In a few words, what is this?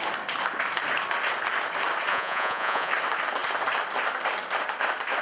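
crowd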